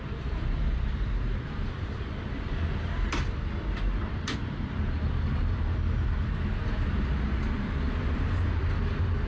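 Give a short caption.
Steady low rumble of road traffic.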